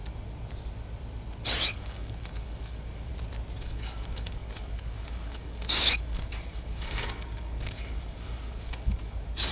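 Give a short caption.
A caged canary giving six short, high chirps, each a quick sweep in pitch, with fainter twittering between them, over a steady low hum.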